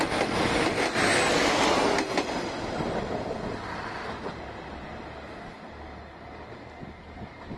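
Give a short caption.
JR Shikoku 1500 series diesel railcar pulling away under power. Its engines drone, building up as it nears and passes, and the wheels clack over the rail joints.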